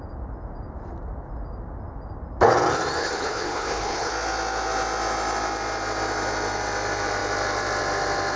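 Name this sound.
chop saw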